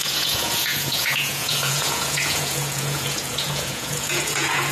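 A puri deep-frying in hot oil in a kadai, sizzling steadily, with short surges as a perforated spoon presses it down and splashes oil over it.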